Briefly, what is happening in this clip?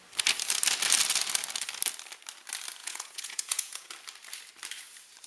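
Plastic MRE flameless ration heater bag crinkling as it is handled and folded, with the food pouch inside.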